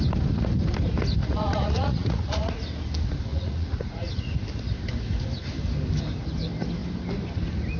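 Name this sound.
voices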